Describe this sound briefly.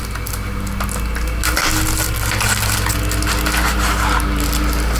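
Plastic wrapping crinkling and tearing as a sealed trading-card box is opened and its stack of cards handled, with a few light clicks and taps from the cardboard box.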